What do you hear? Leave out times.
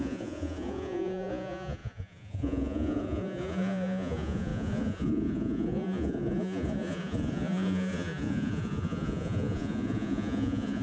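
KTM and Husqvarna enduro motorcycle engines revving up and down again and again, blipped hard under load.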